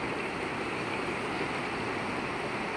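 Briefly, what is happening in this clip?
Mountain river rapids rushing over boulders: a steady, unbroken noise of fast-flowing white water.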